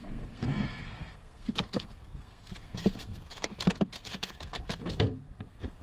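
A series of irregular sharp knocks and taps. About half a second in there is a short, high squeak.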